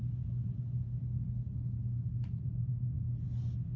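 A steady low hum, with a faint click about two and a half seconds in and a short soft hiss about a second later.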